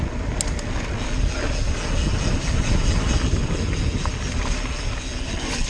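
Mountain bike rolling fast down a dirt and gravel track: a steady low rumble of tyres and wind on the microphone, with a few sharp clicks and rattles from the bike.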